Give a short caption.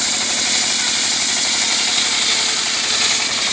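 Engine-driven circular sawmill ripping a log of medang wood.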